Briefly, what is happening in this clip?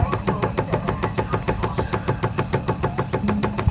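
Stuart S50 single-cylinder model steam engine running steadily under steam, its exhaust beating in a fast, even chuff.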